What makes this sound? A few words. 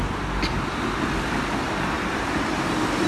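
traffic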